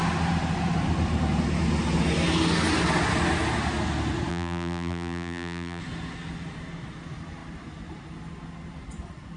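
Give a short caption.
Great Western Railway Class 165 diesel multiple unit pulling away from the platform, its underfloor diesel engines working under load.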